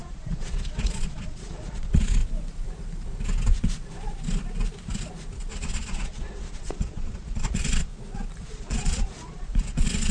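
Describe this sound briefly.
Charcoal pencil scratching on toned paper in short, irregular hatching and shading strokes.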